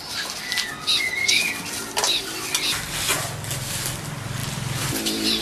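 Birds chirping, with light clicks and clatter of handling, over steady low tones that set in about halfway through.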